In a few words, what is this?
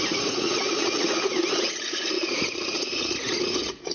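drill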